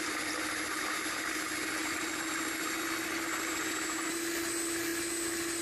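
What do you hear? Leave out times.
Electric hand mixer running steadily as its twin beaters whip raw eggs in a plastic bowl.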